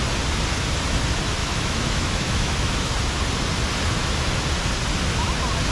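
Steady roar of Ban Gioc waterfall's falling water, an even rushing noise that holds at one level throughout.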